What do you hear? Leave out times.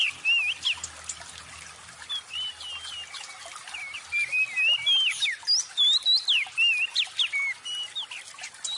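Oriental magpie-robin (kacer) singing: five bouts of rapid, sliding whistled notes with short pauses between them, over a steady trickle of water.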